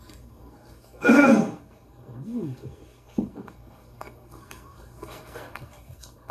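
A person coughs or clears her throat once, short and loud, about a second in, while eating very hot and spicy chicken. Then come chewing and lip-smacking with small wet clicks, and a sharper click a couple of seconds later.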